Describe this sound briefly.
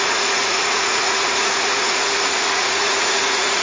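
Corded circular saw cutting plywood, running steadily with a steady whine, its dust-extraction hose drawing alongside.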